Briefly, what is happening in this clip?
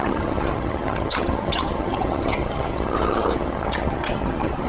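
A person chewing a mouthful of food close to the microphone, with a steady stream of small, irregular wet clicks and smacks from the mouth.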